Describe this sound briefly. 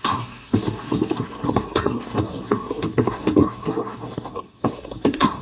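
Diced pancetta and onion sizzling in hot oil in a rice cooker's nonstick inner pot.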